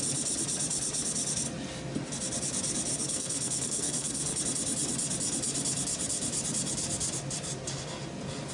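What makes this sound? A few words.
marker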